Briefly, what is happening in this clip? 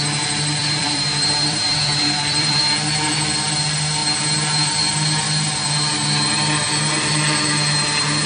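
Tarot 680 quadcopter's four electric motors and propellers spooling up from the ground and lifting off.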